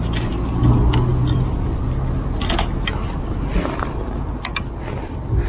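Close-up handling of fishing tackle: scattered small clicks and rustles of plastic and gear in the hands, over a low steady rumble.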